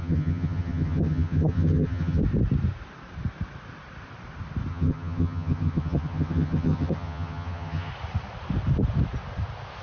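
Wind buffeting the microphone in irregular low rumbling gusts, heaviest in the first few seconds and again near the end, over a faint steady rushing.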